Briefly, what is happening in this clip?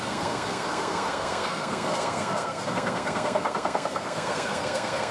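Freight train of open gondola wagons loaded with scrap metal, hauled by an electric locomotive, rolling past: a steady rolling noise of steel wheels on the rails.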